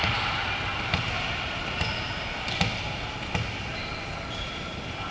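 Volleyball thumps, about six sharp, irregularly spaced hits over a few seconds, against steady background noise.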